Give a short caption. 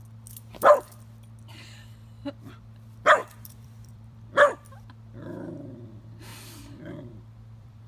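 A mixed-breed dog barking at a feather on the ground, about a dozen short, sharp barks in irregular bunches, with a couple of longer low growls between them. The barks are the wary, excited barking of a dog play-bowing at an unfamiliar object.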